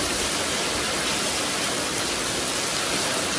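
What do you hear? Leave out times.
Heavy rain pouring steadily onto a wet concrete yard and leafy plants, a dense, even hiss without a break.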